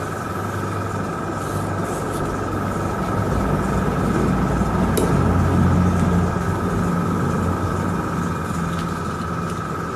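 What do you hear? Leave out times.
Small airbrush compressor running steadily.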